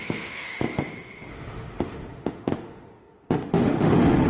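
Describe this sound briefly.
Fireworks going off.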